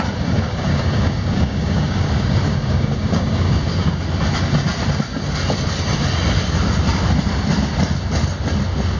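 Freight train boxcars rolling past at close range: steady noise of steel wheels on the rails, with scattered light clicks.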